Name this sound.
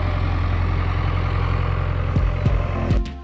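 tractor engine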